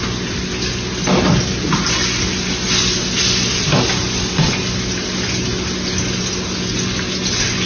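Salmon chunks sizzling steadily in hot grapeseed oil in a frying pan, the hiss that shows the pan is hot enough for a good sear. A few light knocks sound over it, two around a second or two in and two more about four seconds in.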